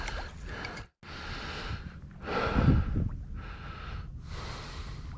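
Wind rushing and buffeting on the microphone over open marsh water, cutting out completely for a moment about a second in.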